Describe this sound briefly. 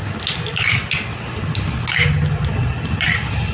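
A metal spoon clinking against a steel bowl and the cast-iron paniyaram pan as melted ghee is spooned into the pan's cups.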